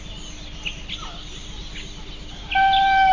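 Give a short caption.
Indri singing.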